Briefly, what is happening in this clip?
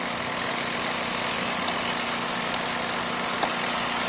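Mobile crane's diesel engine running steadily.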